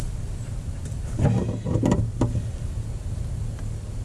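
A steady low mechanical hum, like an engine running, with a few short knocks about one and a half to two and a half seconds in.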